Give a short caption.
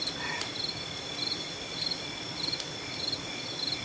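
Night insect chorus: several steady high-pitched buzzes.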